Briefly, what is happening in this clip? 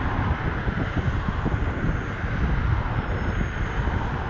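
Gusting wind on the microphone and the rush of tyres and city traffic at riding speed on an electric scooter.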